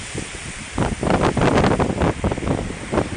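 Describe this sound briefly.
Wind gusting across a phone's microphone in loud, uneven rushes, with ocean surf breaking on the beach underneath.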